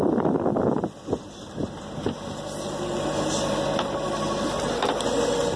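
Sailboat's inboard diesel engine running steadily as the boat motors out, a steady hum that comes up after a loud rush of noise in the first second. Two sharp clicks sound near the middle.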